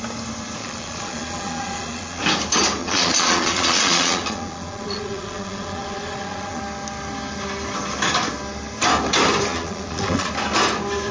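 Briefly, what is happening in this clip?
Hitachi UH07 long-reach excavator's diesel engine running steadily.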